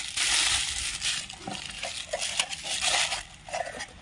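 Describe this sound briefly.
Clear plastic bags crinkling and rustling as they are handled and opened to unwrap toy tractors, in irregular crackly bursts.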